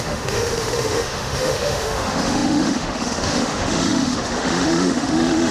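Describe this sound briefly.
Dirt bike engine under way on a dirt trail, its note rising and falling again and again as the throttle is opened and closed.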